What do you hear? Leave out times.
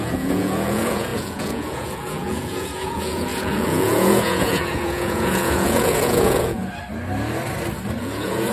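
Chevrolet pickup trucks doing burnouts and donuts: engines revving up again and again while the rear tyres spin and squeal on the pavement.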